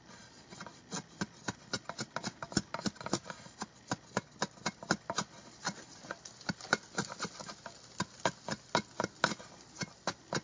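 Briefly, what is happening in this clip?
Sharpened steel edge of a Cold Steel Special Forces shovel shaving curls down a dry wooden stick to make a feather stick.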